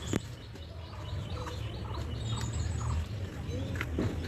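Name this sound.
bird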